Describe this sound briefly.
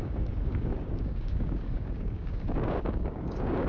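Wind buffeting the microphone of a helmet-mounted action camera on a mountain bike descending a dirt trail at speed. It makes a loud, continuous roar, with the bike's tyres and frame rumbling and rattling over the ground in irregular knocks.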